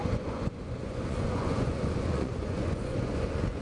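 Motorcycle on the move: the engine running under a steady rush of wind over the bike-mounted camera's microphone.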